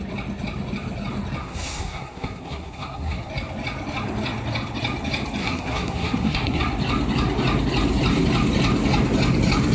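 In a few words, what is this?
diesel locomotive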